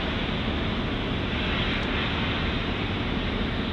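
Steam locomotive releasing steam: a steady hiss and rush of escaping steam with no exhaust beats.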